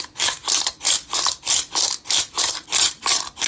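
Plastic pepper grinder (Kotányi four-pepper mix) being twisted back and forth, grinding peppercorns in quick rhythmic crunching strokes, about four a second.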